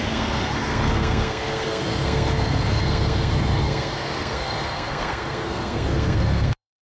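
Semi-truck diesel engine idling up close, with the level swelling and easing a few times. The sound cuts off abruptly about six and a half seconds in.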